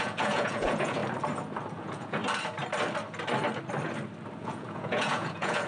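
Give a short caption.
Excavator-mounted hydraulic breaker hammering rock: a rapid, continuous chatter of chisel blows.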